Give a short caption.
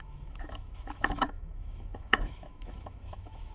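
A duckling pecking dried corn kernels off a tile floor: its bill knocks against the tiles and kernels in irregular taps.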